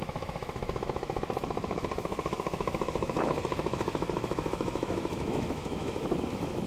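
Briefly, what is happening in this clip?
Boeing CH-47 Chinook tandem-rotor helicopter flying past.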